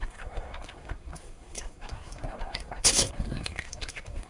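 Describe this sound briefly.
Close-up eating sounds: a mouthful of noodles being slurped and chewed, with many wet mouth clicks and smacks.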